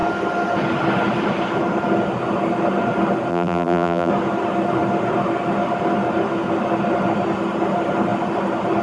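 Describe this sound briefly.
Gear hobbing machine running, its hob cutting teeth into a tin bronze gear blank.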